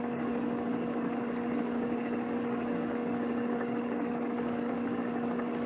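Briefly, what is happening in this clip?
Milling machine taking a facing cut with a carbide positive-rake insert face mill at about 720 rpm: a steady machine hum with the cutting noise, holding one even pitch throughout.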